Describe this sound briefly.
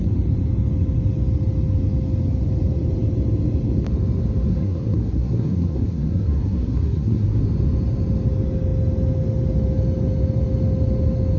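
Airliner cabin noise in flight: a loud, steady low rumble with a steady hum running through it.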